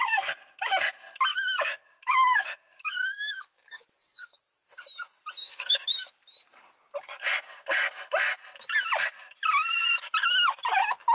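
A brown cockapoo whining and yelping in a long run of short, high-pitched calls that rise and fall in pitch, coming in quick bunches with brief gaps between.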